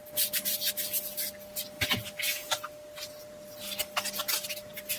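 Hands handling a small battery pack and a paper-backed adhesive insulating pad: a string of short scratchy rustles and clicks as paper and pad are rubbed and handled. A faint steady hum sits underneath.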